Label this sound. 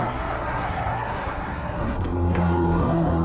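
traffic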